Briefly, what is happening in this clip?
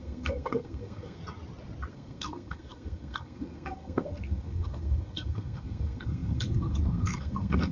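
Close-miked chewing of a mouthful of rice and fish curry, with irregular wet clicks and smacks of the mouth.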